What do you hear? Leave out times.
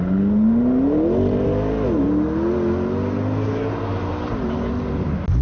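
A succession of modified cars accelerating away, engines revving up through the gears, their pitch climbing and dropping again and again.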